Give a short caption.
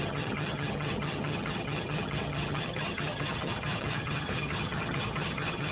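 A small engine idling steadily with an even pulsing beat, under a thin continuous high-pitched tone.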